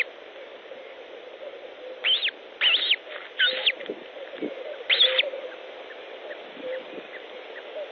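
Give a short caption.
Osprey calling: sharp, short whistled chirps in several bursts of a few rapid notes, separated by pauses. A faint steady hum runs underneath.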